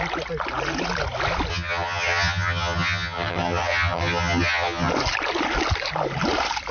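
Shallow pond water sloshing and splashing continuously as a man wades and drags a cone-shaped hand fishing net through it, with many small irregular splashes.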